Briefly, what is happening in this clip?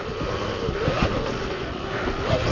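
Sur Ron Ultra Bee electric dirt bike riding over rough trail: the motor's whine wavers up and down with the throttle. Scattered knocks come from the ground.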